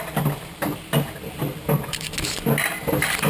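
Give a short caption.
Bobsled-style ride car running down steel rails, its wheels rolling with a steady low hum and frequent irregular clacks and knocks from the track.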